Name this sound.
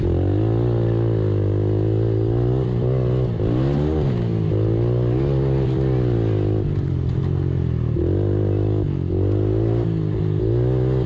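ATV engine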